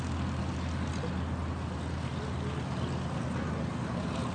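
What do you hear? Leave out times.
Twin Wright R-2600 radial piston engines of a taxiing B-25 Mitchell bomber, running as a steady low drone.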